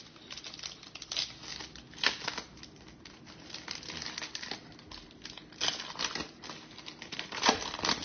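Plastic wrapper of a Topps baseball card pack crinkling and crackling as it is handled and torn open by hand, in irregular bursts; the loudest come about two seconds in and again near the end.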